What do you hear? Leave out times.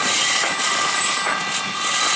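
Wood lathe running, with a hand-held turning tool cutting into a spinning blank of wood and blue resin: a steady motor whine under the scraping hiss of the cut, which swells and eases as the tool works.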